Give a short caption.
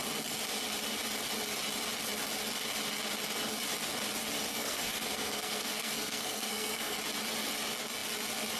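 Wire-feed welder arc crackling steadily as a weld bead is run on a steel go-kart frame bracket.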